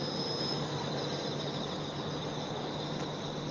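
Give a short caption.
Insects, crickets among them, chirping steadily in several high, finely pulsing tones.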